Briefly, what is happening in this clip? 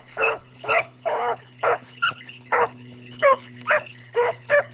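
A pack of beagles baying together on a rabbit's scent line, many hound voices overlapping.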